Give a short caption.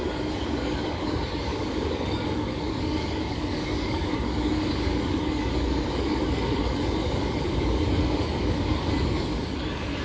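Freight train rolling past.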